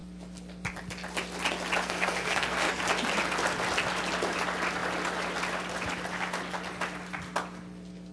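Audience applauding: the clapping starts about half a second in and dies away near the end.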